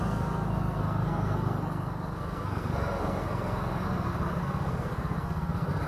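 Small automatic motor scooter's engine running steadily while it is being ridden, with road noise.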